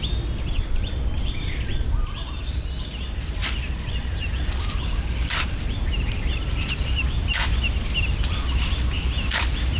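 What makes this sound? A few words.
shovel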